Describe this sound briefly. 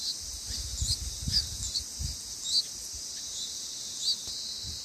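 Bulbul nestlings begging at the nest.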